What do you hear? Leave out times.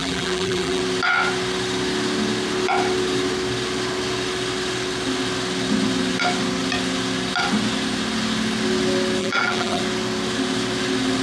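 Cubes of fried meatloaf and tofu sizzling in a frying pan while mayonnaise is stirred through them. After a short break, a series of sharp, ringing clinks of utensil, pan and plate as the food is served out.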